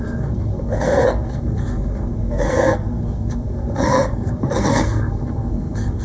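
Pencil drawing on paper: a series of short, faint strokes, about one every second.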